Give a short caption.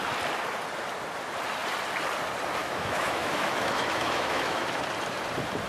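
Storm-rough sea, waves washing and breaking on a rocky shore in a steady rush that swells and eases.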